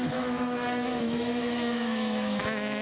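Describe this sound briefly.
Racing sportbike engines at high revs, pitch climbing as they accelerate and dropping as they shut off for the corners, over and over. The pitch jumps abruptly several times as the sound passes from one bike to another.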